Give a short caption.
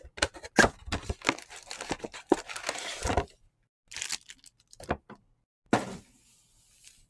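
A trading card box and its packs being torn open by hand: repeated bursts of tearing and crinkling wrapper.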